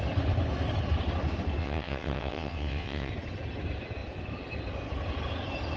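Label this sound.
freight train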